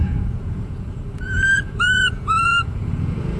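Baby monkey giving three short, high calls in quick succession, each slightly arched in pitch, about a second in.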